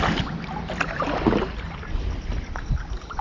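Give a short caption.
Double-bladed paddle stroking through the water beside an inflatable pack raft, with splashing and dripping and small knocks.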